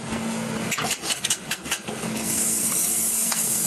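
A motor running with a steady hum, with irregular sharp metallic knocks over it, most frequent in the first two seconds.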